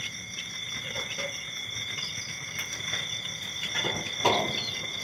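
Young chicks in a brooder peeping faintly and shuffling in the bedding, with a rustle about three and a half seconds in, over a steady high-pitched drone.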